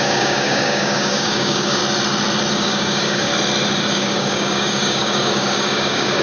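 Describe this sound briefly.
Passenger train running, heard from on board the coach: a steady rumble with a low, even hum.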